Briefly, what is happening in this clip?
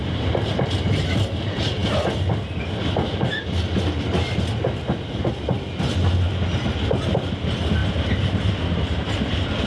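Container wagons of a freight train rolling past, their wheels clattering over the rail joints in a steady run of clicks and knocks.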